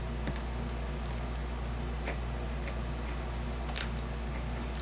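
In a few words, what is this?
craft knife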